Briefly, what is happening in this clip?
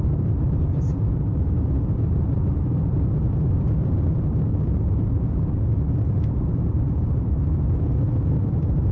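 Car driving along a road: a loud, steady low rumble of road and engine noise.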